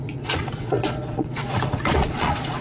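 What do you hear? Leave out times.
Aluminium soda cans being set onto wooden pantry shelves and knocking against one another.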